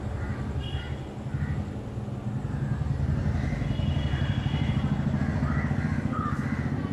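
A motor vehicle engine running, a low pulsing rumble that grows louder about halfway through, with faint short bird calls above it.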